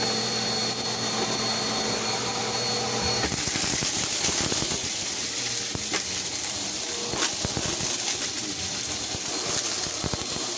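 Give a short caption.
Bissell PowerForce upright vacuum cleaner running over carpet, sucking up a spilled mix of small bits that click and rattle up through the nozzle into its clear bin.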